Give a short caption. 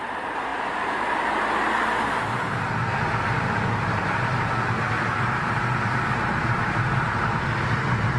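Car driving, heard from inside the cabin.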